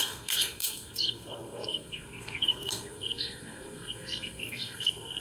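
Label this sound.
clicks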